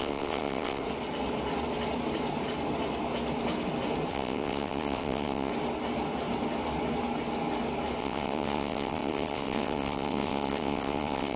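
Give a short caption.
1933 working-model Fourdrinier paper machine running: its gear trains, flat-belt pulleys and rolls make a steady mechanical clatter of rapid ticking over a continuous hum.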